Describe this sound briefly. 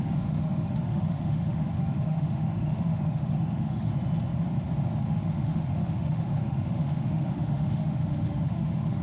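Steady low engine rumble, loud and unchanging, with no revving or separate events.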